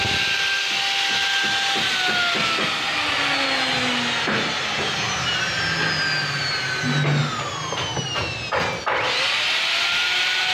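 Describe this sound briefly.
DCK KMR04-12 electric wood router running with a steady whine over a hiss as its bit cuts flutes into a wooden board.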